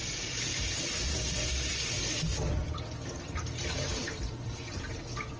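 Kitchen sink tap running, water splashing into the sink, shut off about two and a half seconds in; a few light knocks follow.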